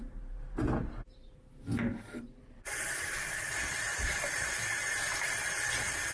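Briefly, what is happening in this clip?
Chef's knife chopping through kumquats onto a wooden cutting board.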